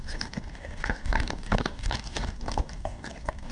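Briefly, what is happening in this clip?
Labrador retriever biting and chewing raw duck close to the microphone: a run of short, sharp crunches and gnawing.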